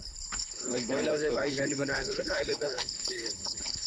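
A steady, high-pitched insect chorus that runs unbroken, with a man's voice talking quietly in the middle.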